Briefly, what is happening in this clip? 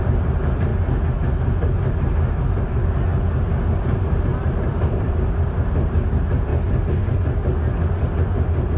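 Bus cruising at motorway speed, heard from inside the cabin: a steady drone of engine and tyre noise.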